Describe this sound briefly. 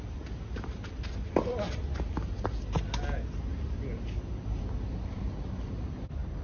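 Tennis balls struck by rackets on an outdoor clay court.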